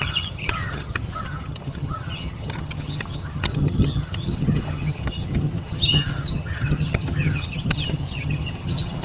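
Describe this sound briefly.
Small birds chirping in many short calls, over a low uneven rumble and a few faint clicks.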